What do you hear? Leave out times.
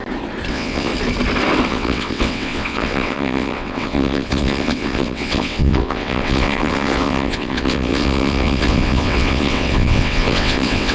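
Mountain bike being ridden over a rough trail: tyre and drivetrain rattle with a few sharp knocks from bumps, over a steady hum.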